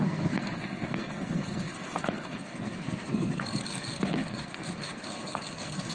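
Aerial firework shells bursting: a string of about eight sharp bangs at irregular intervals.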